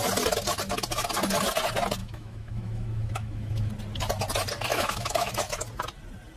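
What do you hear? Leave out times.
A car tyre rolls over a pile of clam shells and crushes them in two bouts of dense cracking and crunching, over the car's low engine hum.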